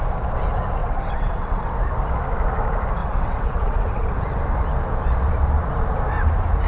22:50 Berlin, Buch, Moorlinse - pond, wetland ambience
Deutschland, 29 May 2022